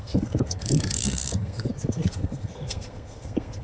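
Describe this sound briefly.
Irregular rattling and knocking from a fishing rod and reel being handled close to the microphone.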